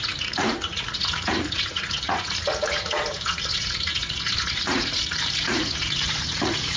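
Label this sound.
frying fish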